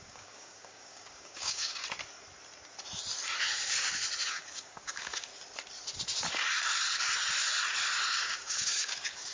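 Thick paper pages being turned slowly by hand, each turn a rustling swish. There are three turns: a short one about one and a half seconds in, a longer one near the middle, and the loudest and longest near the end, with small paper ticks between them.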